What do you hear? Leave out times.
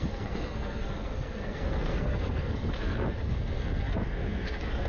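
Mountain bike riding fast over a dirt trail: wind buffeting the microphone over the steady rumble and rattle of the tyres and bike on the rough ground.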